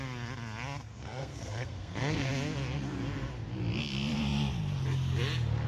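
Motocross bike engines revving, their pitch rising and falling quickly over a steady lower drone.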